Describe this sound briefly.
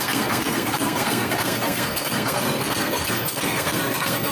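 Motor-driven mechanical forging hammer pounding red-hot steel in a rapid, steady rhythm, flattening a large ship's valve.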